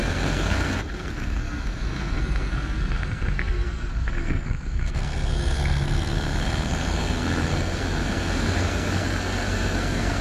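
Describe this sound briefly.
John Deere 7530 Premium tractor's six-cylinder diesel engine running as the tractor drives on the road. The engine note changes abruptly several times, and a faint high whine rises and falls above it.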